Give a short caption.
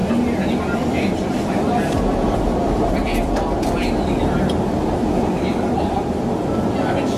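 Electric REM light-metro train running on elevated track, heard from on board: a steady rumble of wheels and running gear on the rails.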